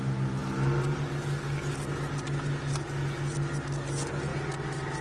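An engine running steadily at idle, a constant low hum, with a few light metallic clicks and rattles of equipment being handled.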